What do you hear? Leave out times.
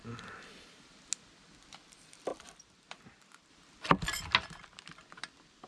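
Metal tools and engine parts clinking and knocking against a cylinder head while it is handled and worked on: scattered sharp clicks.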